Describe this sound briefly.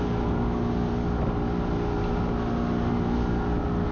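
Boat engine running steadily at speed under a constant rush of wind and water noise.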